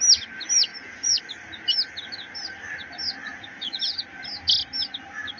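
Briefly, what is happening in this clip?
A flock of young chicks peeping continuously.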